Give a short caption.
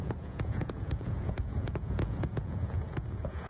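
Aerial fireworks display.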